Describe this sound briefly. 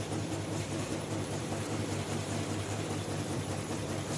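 High-speed paper-straw wrapping machine (Azone AZ-SP300) running steadily: a continuous fast mechanical clatter over a low hum, the speed holding even.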